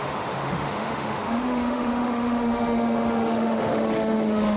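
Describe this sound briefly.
Road traffic going by steadily.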